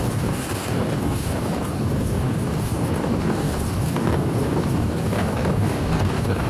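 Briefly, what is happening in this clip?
Outboard motor on a small boat running at speed, mixed with heavy wind buffeting the microphone and the rush of the wake.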